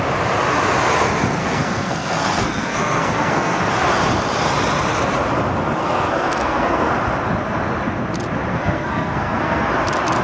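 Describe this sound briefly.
Boeing 737 jet engines running at taxi power as the airliner rolls past, a steady rushing noise that swells a little a few times, mixed with wind on the microphone.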